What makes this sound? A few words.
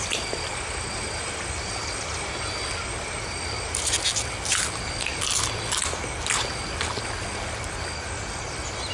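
nature ambience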